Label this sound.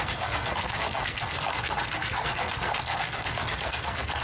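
water splashing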